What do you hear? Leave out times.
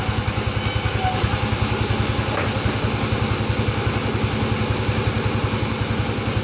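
Vertical band sawmill running and ripping albasia planks lengthwise: a steady high whine over a dense low machine drone, with a few faint sharp clicks.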